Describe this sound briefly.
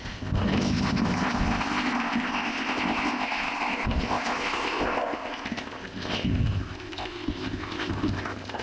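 A boat running on a lake.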